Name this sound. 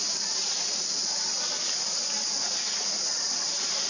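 insects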